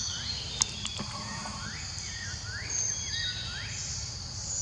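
Forest ambience: a steady high insect drone, with a quick run of short rising chirps in the middle and a single sharp click just under a second in.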